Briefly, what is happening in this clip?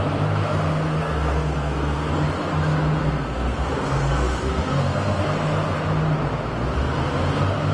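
Wheel loader engine running under load while it works a cotton bale clamp, its note rising and falling several times.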